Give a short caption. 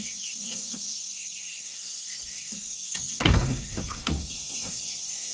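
Chicken coop pop door swung shut and latched.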